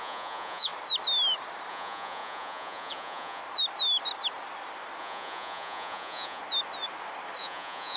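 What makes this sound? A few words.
bird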